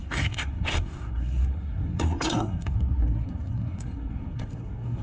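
Large knife chopping and cutting through a raw whole chicken on a wooden cutting board: a few sharp chops with scraping and small ticks between, the loudest a quick double chop about two seconds in.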